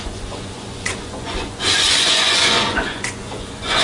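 Ceramic baking dish scraping across the oven's wire rack as it is pulled out. There is one rasping scrape about two seconds in that lasts about a second, and another begins near the end.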